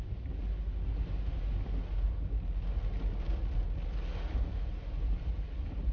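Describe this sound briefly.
Heavy rain pelting a moving car, heard from inside the cabin, over a steady low rumble of the car and its tyres on the wet road.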